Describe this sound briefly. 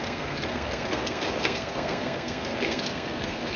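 Heavy rain falling steadily: a dense, even hiss with many individual drops ticking sharply on a hard surface.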